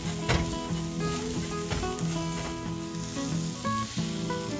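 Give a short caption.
Asparagus sizzling as it sautés in a nonstick frying pan over medium heat, stirred and turned with a silicone spatula. There are a few sharp knocks against the pan.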